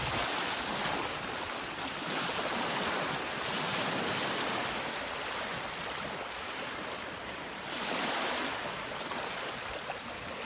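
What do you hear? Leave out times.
Outdoor wind-and-water ambience.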